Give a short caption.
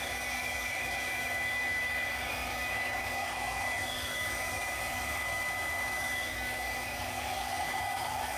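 Handheld electric blow dryer running steadily, with a constant high whine over its airflow, which swells and fades slightly as it is moved over wet acrylic paint to blow it across a canvas.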